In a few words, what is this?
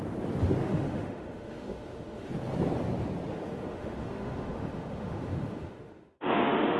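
ocean surf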